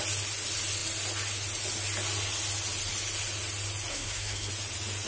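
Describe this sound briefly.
Chicken pieces sizzling in mustard oil and spice paste in a frying pan, with a spatula stirring and scraping now and then. This is the bhuna stage, the meat being fried down with only a little water. A steady low hum runs underneath.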